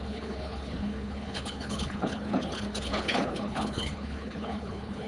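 Hitachi hydraulic crawler excavator's diesel engine running steadily while the bucket digs into sandy, stony soil. From about one and a half seconds in to about halfway through, and again near the end, there are sharp clinks and knocks of stones scraping and striking the bucket.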